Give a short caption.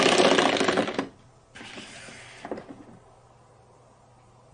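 Marbles rolling and clattering along a wavy-grooved wooden marble-run track, with clicks as they knock against the wood and each other. The sound comes in several runs separated by quieter gaps.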